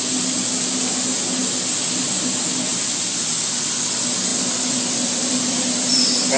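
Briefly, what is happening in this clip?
Northwood Model 58E CNC router running steadily: a constant low hum under an even hiss, with no change for the whole stretch.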